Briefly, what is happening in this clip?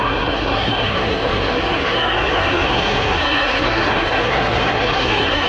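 Boeing 777-300ER's GE90 turbofan engines at taxi power: a steady jet roar with a high, even whine.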